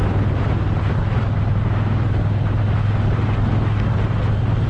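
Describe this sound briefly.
Motorcycle engine running steadily while riding at road speed, with wind noise rushing over the microphone.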